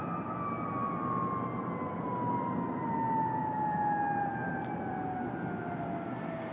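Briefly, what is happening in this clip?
Fire-department paramedic squad truck's siren giving one wail.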